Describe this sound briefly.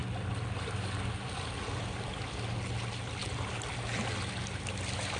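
Outboard motor of a small fishing boat running steadily offshore, a low hum, while its wake washes and splashes over the rocky shoreline.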